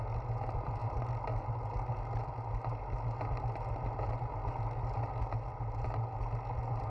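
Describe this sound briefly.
Steady low rumble of wind and road vibration on a handlebar-mounted GoPro Hero 4 while a bicycle rolls along a concrete path.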